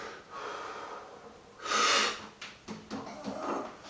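A man breathing hard from the exertion of heavy one-hand grip lifts, with one loud, forceful exhale about two seconds in and smaller puffs of breath around it.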